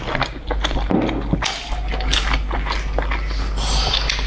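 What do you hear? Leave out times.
Close-miked chewing of boiled egg: wet mouth clicks and smacks coming irregularly, over a steady low hum.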